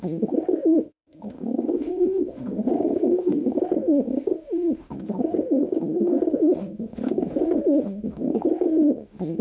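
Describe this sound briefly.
Domestic pigeons cooing continuously, several birds overlapping, with a muffled, low sound.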